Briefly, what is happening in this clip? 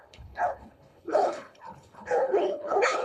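Many shelter dogs barking and yipping at once in a dense, overlapping din.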